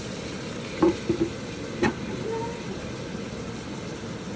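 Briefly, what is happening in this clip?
Bacon sizzling steadily in a wok under a wooden lid.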